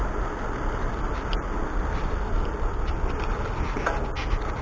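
Wind rushing over an action camera's microphone on a moving bicycle: a steady low rumble, with a few faint clicks about four seconds in.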